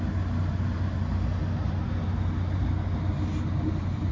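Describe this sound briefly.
FrontRunner diesel commuter train running, heard on board as a steady low rumble and hum. It turns abruptly louder.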